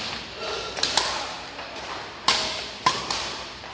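Badminton racquets striking the shuttlecock during a fast doubles rally: a run of sharp cracks, about one a second, each echoing briefly.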